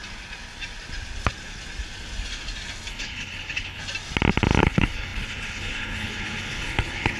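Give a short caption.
Crackling and sharp clicks close to the microphone.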